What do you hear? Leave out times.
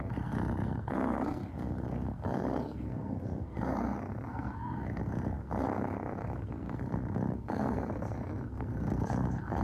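Kitten purring steadily while having its head stroked.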